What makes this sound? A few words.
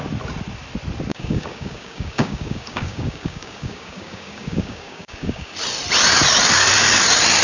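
power tools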